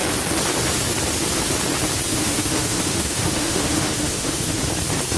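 Stovetop pressure cooker whistling: steam escapes from under the lifted weight valve in a loud, steady hiss with a low rattling tone beneath it. This is the whistle that shows the cooker is at full pressure, counted to time the chicken's cooking. The sound cuts off suddenly at the end.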